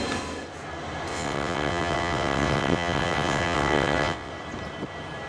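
Motor scooter engine running with road noise, growing louder as it comes closer, then dropping suddenly to a quieter outdoor background about four seconds in.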